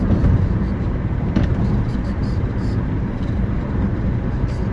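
Steady low rumble of tyre and engine noise inside a moving car's cabin, with one brief click a little under one and a half seconds in.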